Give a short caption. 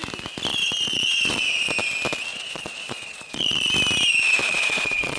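Ground-launched consumer fireworks going off in a rapid string of pops and bangs.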